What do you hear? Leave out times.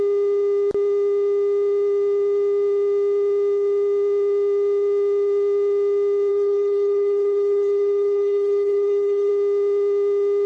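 Steady 420 Hz television test tone, the reference tone broadcast with color bars after a TV station's sign-off.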